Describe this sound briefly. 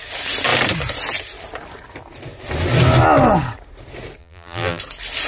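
Crushed drainage gravel poured from a torn plastic bag and spread over the ground by bare hands: stones scraping and clattering, the bag crinkling.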